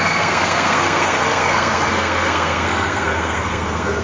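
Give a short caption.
Intercity coaches rolling past.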